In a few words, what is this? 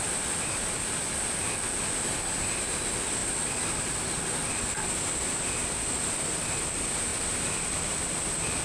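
cicada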